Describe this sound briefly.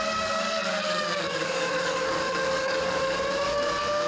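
Eachine Wizard X220 racing quadcopter's four brushless motors and propellers whining in flight on a 4S battery, heard from a camera on board.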